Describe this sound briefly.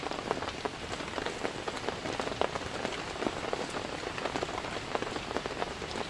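Heavy rain drumming on a tent, heard from inside: a dense, steady mass of countless drop hits that keeps on without let-up.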